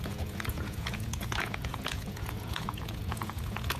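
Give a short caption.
Crinkling and crackling of an olive-green plastic retort food pouch being handled and squeezed in the hands, in many short irregular crackles.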